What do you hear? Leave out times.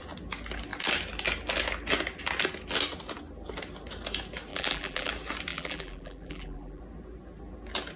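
Small clear plastic zip-lock bag crinkling and crackling as it is handled, with the small hardware inside rustling against the plastic. The crackling comes in two spells with a short pause between them.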